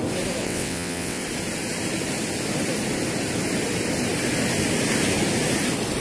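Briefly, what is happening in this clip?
Steady rushing noise of wind and surf.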